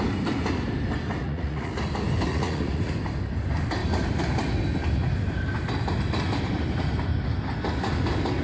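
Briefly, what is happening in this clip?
A long freight train of empty covered-hopper grain cars rolling steadily past, with a continuous rumble and rattle and the wheels clicking over the rail joints in a repeating rhythm.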